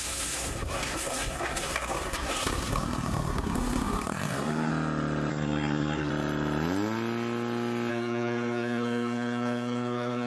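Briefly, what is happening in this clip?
Portable fire pump's petrol engine running up to high revs and holding there as it drives water through the attack hoses.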